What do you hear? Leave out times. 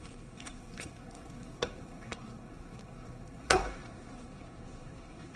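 Noodles cooking in broth in a square nonstick pan while a spatula stirs them, giving soft scrapes and light taps against the pan.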